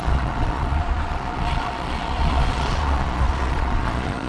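Wind rushing over the microphone of a camera riding along on a road bike, over a steady low rumble of tyres on asphalt. A higher hiss joins for about a second, starting about one and a half seconds in.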